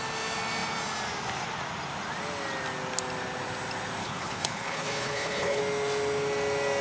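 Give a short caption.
Radio-controlled blended-wing lifting-body model airplane flying overhead.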